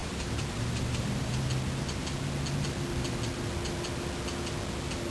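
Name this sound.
ticking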